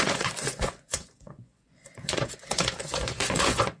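Loose coins clicking and clinking as they are handled, with a plastic coin pouch rustling; a quiet break of about a second in the middle.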